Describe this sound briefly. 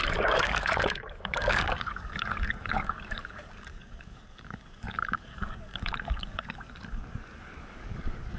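Small waves washing and sloshing around a kayak in shallow surf, heard from a camera at the waterline.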